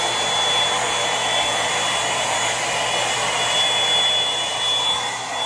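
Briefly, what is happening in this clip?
Revlon One-Step hair dryer and volumizer brush running steadily: a rush of blown air with a high motor whine, as the brush is drawn through wet hair.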